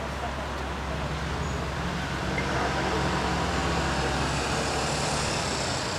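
Road traffic: a steady low engine hum, with a passing vehicle's noise swelling up about two seconds in and fading out near the end.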